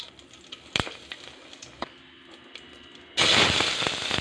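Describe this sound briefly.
Cumin seeds crackling in hot oil in an aluminium pressure cooker.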